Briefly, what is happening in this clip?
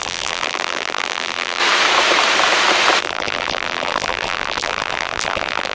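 Steady rain falling.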